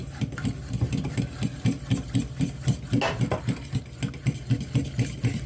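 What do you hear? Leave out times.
Fork beating eggs in a stainless steel bowl.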